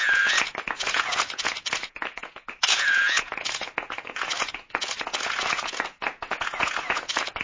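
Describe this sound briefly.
A dense, irregular run of sharp clicks.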